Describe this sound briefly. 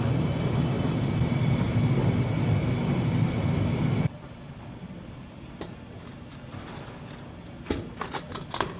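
Restaurant ambience: a steady low hum with scattered clinks and knocks.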